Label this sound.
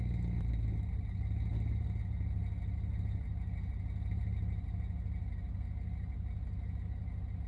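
truck exhaust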